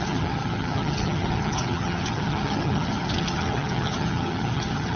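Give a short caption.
Hands eating biryani from plates: soft squishing of rice mixed by the fingers and a few faint clicks of fingers on the plates, over a steady low hum.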